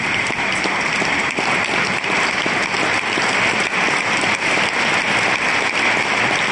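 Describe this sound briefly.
Large concert-hall audience applauding steadily.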